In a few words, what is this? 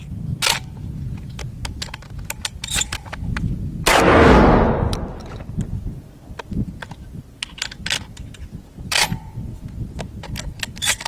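shotgun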